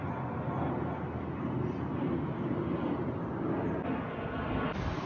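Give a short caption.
Jet airliner passing overhead.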